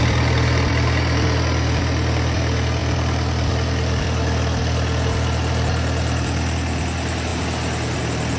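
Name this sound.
diesel engine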